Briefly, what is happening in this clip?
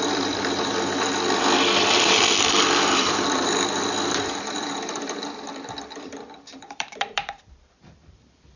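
Bench drill press running at its top speed with a steady motor hum.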